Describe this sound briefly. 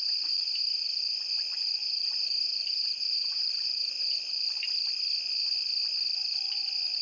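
Night chorus of insects, a steady high pulsing trill.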